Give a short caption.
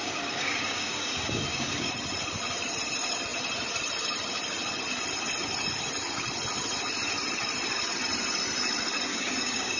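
Super Asia lathe running while a cutting tool turns a cast-iron brake disc: a steady grinding scrape of tool on metal over the machine's hum.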